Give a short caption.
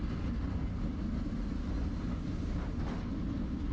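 Heritage electric tram running along its track: a steady loud rumble with repeated clicks of the wheels passing over rail joints.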